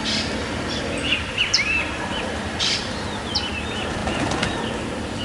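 Small birds chirping faintly: many short rising and falling chirps, with a brief rasping call about every two and a half seconds.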